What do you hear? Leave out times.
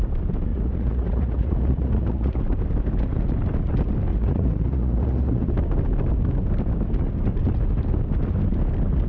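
Wind buffeting the microphone on a motorcycle at highway speed: a steady, loud low noise with no breaks.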